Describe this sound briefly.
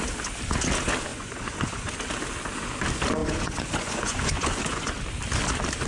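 Mountain bike descending a dirt singletrack: tyres running over dirt, leaves and roots, with the frame, chain and parts rattling and clattering over the bumps and wind rushing over the camera's microphone.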